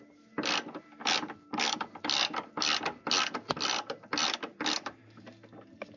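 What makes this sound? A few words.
ratchet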